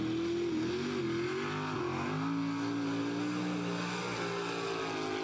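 Mud truck's engine running at full throttle through a mud pit. The pitch wavers and dips a couple of times between about a half and two seconds in, then holds high and steady.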